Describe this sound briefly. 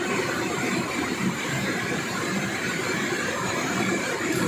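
Steady, dense mechanical noise of a 120 bottles-per-minute production line and its air conveyor running, with no clear rhythm.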